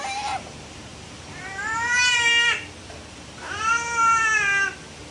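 Infant crying: three wavering wails of about a second each, the first short, with gaps between.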